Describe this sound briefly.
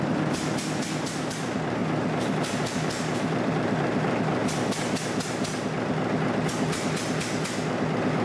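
Large six-cylinder diesel engine running steadily with a fast, even rhythmic beat.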